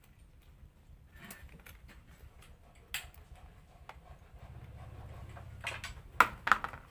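Metal spoon scraping passion fruit pulp out of the halved rind, with scattered small clicks and scrapes, and two sharp louder clacks about six seconds in.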